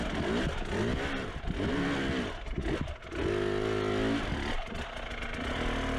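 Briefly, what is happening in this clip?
Dirt bike engine revving up and down in quick bursts, the throttle blipped over and over as the bike is ridden slowly over rocks.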